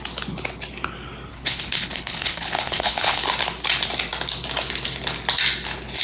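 Foil wrapper of a Pokémon trading card booster pack crinkling in irregular bursts as it is handled and torn open, starting after a quiet second or so and louder near the end.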